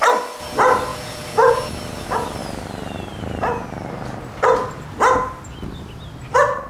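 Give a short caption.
A large dog barking in single sharp barks, about fifteen in all, irregularly spaced.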